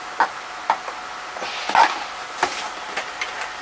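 Clicks and knocks of a street light's top cover being handled and fitted back onto its die-cast aluminium body, with one sharp knock about two seconds in.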